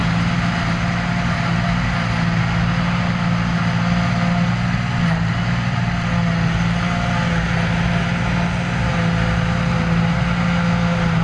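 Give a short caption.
New Holland TM155 tractor running steadily under load as it drives a JF trailed forage harvester picking up grass.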